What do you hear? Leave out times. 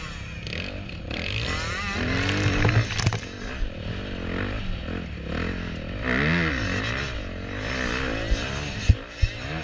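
Motocross bike engine revving up and falling back again and again as it is ridden hard over a rough dirt track, heard from a helmet-mounted camera. Frequent knocks and rattles from the bumps, with wind noise underneath.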